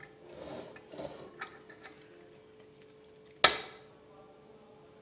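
Metal slotted spoon scraping and clinking as carrot halwa is served onto a ceramic plate: a scatter of soft scrapes and taps, then one sharp loud clink with a brief ring just before three and a half seconds in.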